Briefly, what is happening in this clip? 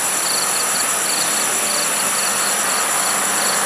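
Night-time insect chorus, crickets chirping.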